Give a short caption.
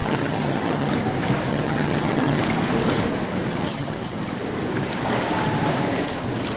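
Steady sound of moving water in an indoor swimming pool, with water lapping and trickling.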